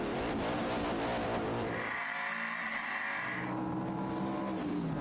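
Ford-powered prototype race car engine, the revs rising and falling as the car pulls away. After an abrupt change about two seconds in, it holds a steady note at speed.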